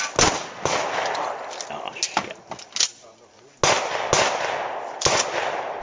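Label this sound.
pistol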